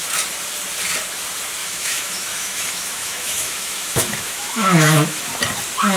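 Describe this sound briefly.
Light metallic clicks and taps of pliers and steel studs against the cast engine block as studs are threaded in by hand.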